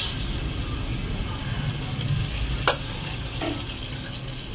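Cooking oil poured in a thin stream into an aluminium pot at the start, then a faint steady hiss with one sharp click about three seconds in.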